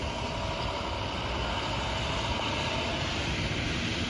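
A yellow school bus drives by, its engine running under a steady rumble of road noise.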